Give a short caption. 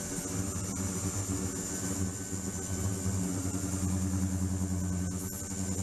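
A 72 kHz, 300 W ultrasonic tank running: a steady hum with a high, constant whine above it.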